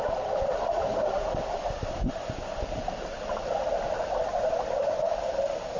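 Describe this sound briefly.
Muffled underwater water noise picked up by a submerged camera.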